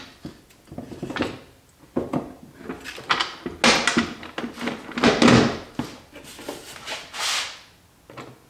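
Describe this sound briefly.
Irregular knocks, clicks and plastic clunks as an air filter is dropped into its housing and the housing cover and screws are refitted by hand.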